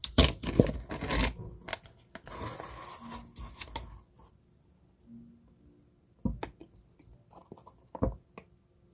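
Plastic packaging rustling and crinkling in a run of noisy bursts, followed by a few separate knocks and taps.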